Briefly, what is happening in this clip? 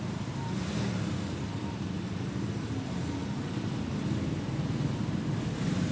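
Slow city traffic heard from among motorcycles: a steady low rumble of small motorcycle engines and cars idling and creeping forward.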